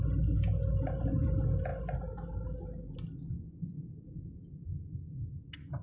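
Car cabin noise while driving: a low road and engine rumble that eases after about three seconds, with scattered sharp clicks, the loudest a pair near the end.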